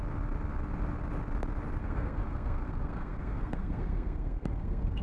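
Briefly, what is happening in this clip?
Motorcycle engine running on the move, under heavy wind rumble on the action camera's microphone.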